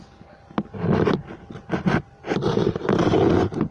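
Phone camera being handled and moved into position: irregular bursts of scraping and rustling against the microphone, with a few sharp knocks.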